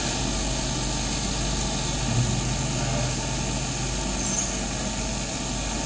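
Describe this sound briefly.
Steady low hum with an even hiss: the room tone of a large hall while everyone keeps silent.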